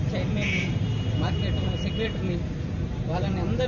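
A man talking, over a steady low rumble of road traffic.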